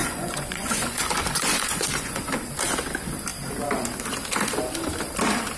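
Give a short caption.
Irregular clicks and knocks as hands handle the plastic casing of a Sharp split air-conditioner's indoor unit.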